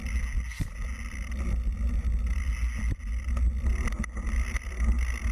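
Full-suspension downhill mountain bike (a Nukeproof Scalp) riding fast down a rough trail: steady tyre rumble and wind on the microphone, with frequent sharp clacks and rattles from the bike over rocks and roots. The noise dies down just before the end.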